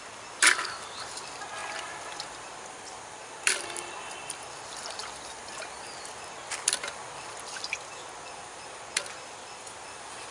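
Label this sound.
seeds in pot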